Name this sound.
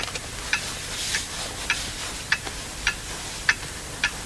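clock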